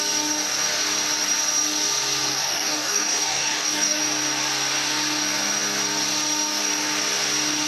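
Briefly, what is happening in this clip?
Align T-Rex 600 RC helicopter flying.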